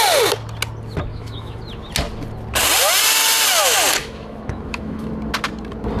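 Battery-powered top-handle chainsaw revved free in the air, without cutting, twice. The first short burst cuts off just after the start; about two and a half seconds in, a second burst's motor whine climbs and falls away over about a second and a half. There are a few light clicks from handling the saws between the bursts.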